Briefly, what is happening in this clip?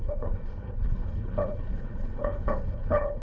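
Toyota Tacoma driving on a rough dirt trail: a steady low rumble of engine and tyres, with short high-pitched squeaks from the truck in irregular clusters.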